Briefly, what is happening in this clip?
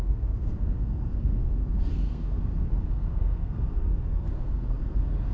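Car cabin road noise while driving: a steady low rumble of tyres and engine.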